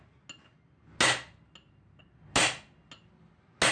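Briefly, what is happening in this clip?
Hammer blows on a steel rod held as a drift against the splined shaft of a Shaktiman rotavator bearing housing, knocking the shaft out through its ball bearing. Two light taps.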